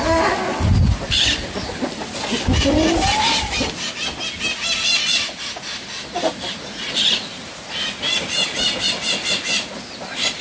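Chickens clucking around the yard, with one rising call about three seconds in, over quick, high, repeated chirping of small birds.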